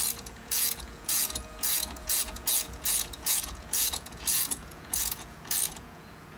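Crescent low-profile ratchet wrench clicking as it is swung back and forth to run a nut down onto a rear brake bolt, about two to three ratchet strokes a second. The strokes stop about two-thirds of the way through, with one last stroke near the end.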